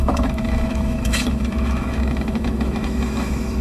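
A steady low rumble of background ambience with a faint hum, broken by a few soft clicks.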